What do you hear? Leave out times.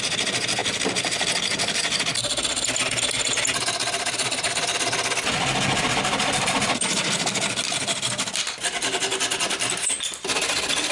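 A flush-cut hand saw cutting protruding wooden finger-joint strips flush with the chair frame: a rapid, rasping run of short back-and-forth saw strokes.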